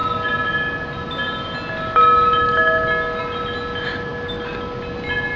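Noisy wind chimes blown by gusty wind, several notes ringing on and overlapping, with the loudest strike about one and a half seconds in.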